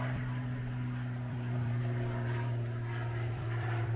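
Single-engine Cessna 182S Skylane, with its six-cylinder Lycoming engine and propeller, droning overhead as a steady low hum that grows slightly louder.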